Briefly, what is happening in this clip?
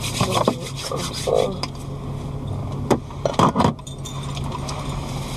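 Small objects being handled and rummaged through: irregular clicks, clinks and rustling scrapes, over a faint steady low hum.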